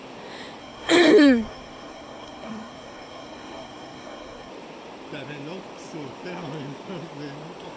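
River current running over a shallow stony bed in a steady rush. About a second in, a person gives one short loud exclamation, its pitch sliding down, and faint low voices follow in the second half.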